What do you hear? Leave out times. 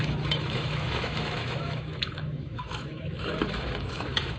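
Metal spoon scraping and clinking against a ceramic plate during a meal.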